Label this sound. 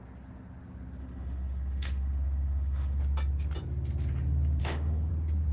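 engine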